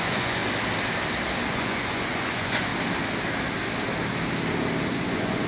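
Steady machine noise with a low, slightly wavering hum, and a faint click about halfway through.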